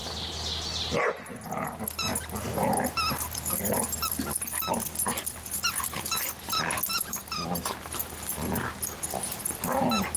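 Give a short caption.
Two dogs play-fighting, with irregular bursts of growling and barking broken by short pauses.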